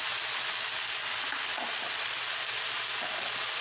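Chopped onion and crushed garlic sizzling steadily in a little olive oil in a hot nonstick pan, with a few small crackles about halfway through.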